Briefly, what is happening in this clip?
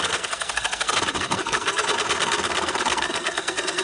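A hand-held power tool hammering rapidly against the bus's aluminum side in bursts.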